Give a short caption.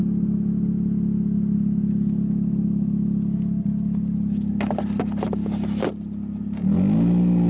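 Mazda RX-7 FC turbo's 13B twin-rotor rotary engine through a 4-inch stainless exhaust, heard from inside the cabin. It holds a steady cruise.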